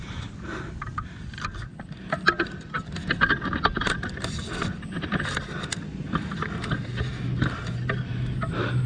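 Irregular knocks, clicks and rubbing of a camera being handled and repositioned close to the microphone, over a steady outdoor background with a low hum that grows louder near the end.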